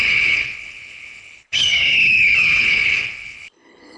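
A bird of prey's long, harsh scream that slides down in pitch, heard twice in a row, the second starting about two seconds in. It cuts off sharply near the end, leaving faint steady whistling tones.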